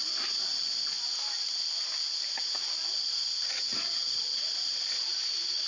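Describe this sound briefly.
Steady high-pitched drone of insects.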